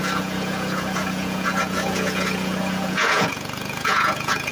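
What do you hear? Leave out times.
Small single-cylinder engine of a LandWorks drum wood chipper running steadily on wood gas from a gasifier, with a few sharp knocks over it.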